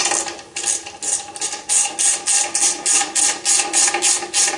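Hand ratchet worked in short back-and-forth swings, a quick rasp of clicks on each swing, irregular for the first second and then about four strokes a second.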